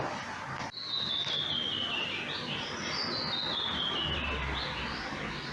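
A songbird singing two descending trills, each a run of quick notes stepping down in pitch over about a second and a half, after a couple of light clicks in the first second.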